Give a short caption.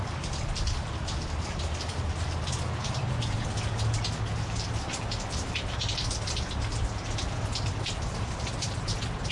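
Steady rain falling on a garden and wet concrete walkway, with many separate drop hits ticking close by and a low steady rumble underneath.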